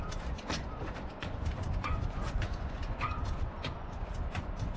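Trials bike hopping up wooden steps: the tyres land on each tread with a sharp knock, about one every two-thirds of a second, some knocks with a brief metallic ring.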